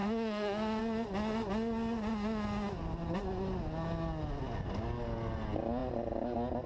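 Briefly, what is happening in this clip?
A motocross bike's engine heard close up from on board, revving up and dropping back over and over as the rider accelerates and backs off around the track, with a few steadier stretches held at speed.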